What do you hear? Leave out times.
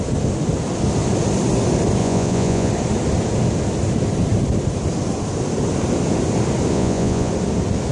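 Lake Michigan waves breaking on a sandy beach.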